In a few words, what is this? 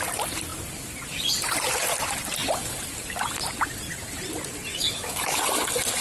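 water splashing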